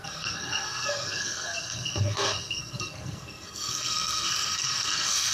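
A sharp knock about two seconds in, then, from about three and a half seconds in, dosa batter sizzling steadily on a hot cast-iron tawa as it is poured.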